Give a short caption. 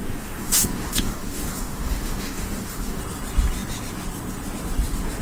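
Oil pastel rubbing and scratching across paper as colour is laid on in repeated strokes, with a couple of sharp clicks.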